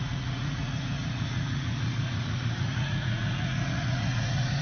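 Duramax V8 turbodiesel pickup engine idling steadily.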